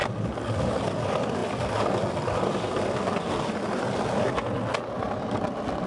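Skateboard wheels rolling over stone paving, a steady rumble, with two sharp clacks of the board: one just after the start and one about four and a half seconds in.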